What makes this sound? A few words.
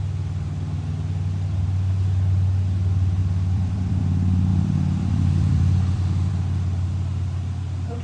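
engine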